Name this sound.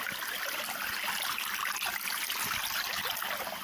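stream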